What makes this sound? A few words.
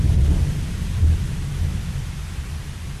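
thunderstorm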